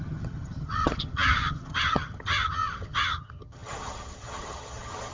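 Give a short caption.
A crow cawing.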